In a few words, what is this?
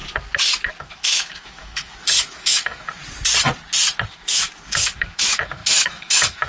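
spray paint can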